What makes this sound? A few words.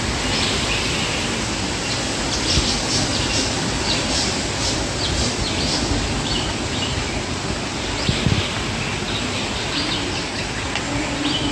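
birds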